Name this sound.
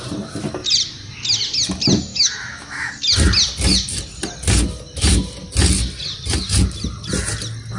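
knife cutting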